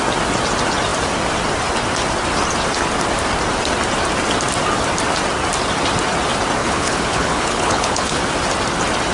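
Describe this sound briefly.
Steady rain falling on leafy plants: an even hiss dotted with many separate small drop ticks.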